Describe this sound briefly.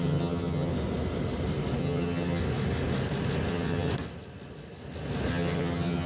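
1995 Tempstar SP80 gas furnace running with its draft inducer fan and gas burners lit: a steady rushing mechanical noise over a low hum.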